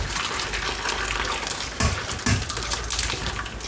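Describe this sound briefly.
Hot vegetable stock being poured slowly from a stainless steel pot through a metal colander into a saucepan, a faint steady trickle.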